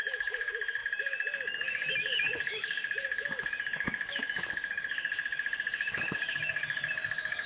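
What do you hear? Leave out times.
A chorus of many small birds chirping and singing over a steady high-pitched drone.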